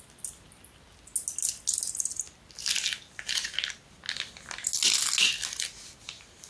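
Slime being squeezed out of a plastic piping bag, with crunchy, crinkling crackles in clusters starting about a second in and loudest near the end.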